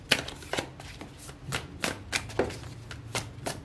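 A tarot deck being shuffled overhand: packets of cards dropped from one hand onto the deck, making a string of irregular crisp clicks, about three a second, the loudest just after the start.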